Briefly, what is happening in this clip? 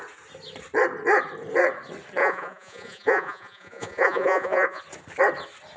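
German shepherd barking aggressively in protection training, loud sharp barks coming singly and in quick runs of three or four.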